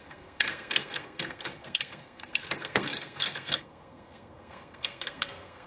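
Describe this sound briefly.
Socket ratchet clicking in quick runs as it tightens the strut-to-steering-knuckle bolts, with light clinks of the tools on the metal.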